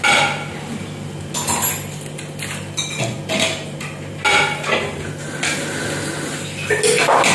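Dishes and cutlery clinking during a meal: a sharp clink about half a second in, another about four and a half seconds in, then a quick run of clinks near the end, over a low steady hum.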